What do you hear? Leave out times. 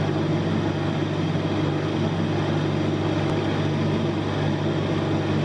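Wood lathe running steadily with its workpiece spinning: an even, low motor hum.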